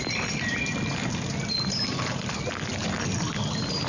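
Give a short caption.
Small birds singing, with repeated short high chirps and gliding whistled phrases, over a steady sound of running, trickling water.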